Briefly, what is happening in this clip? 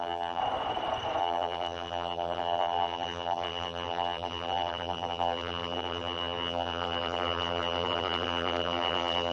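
English Electric Class 40 diesel locomotive running, with a steady high-pitched whistle throughout.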